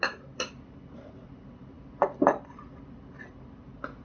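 Amber glass bowls being set down on a wooden table: short clinks of glass, two just after the start and two more about two seconds in, with a fainter tap near the end.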